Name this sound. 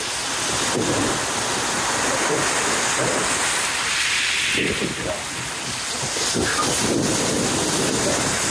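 ocean waves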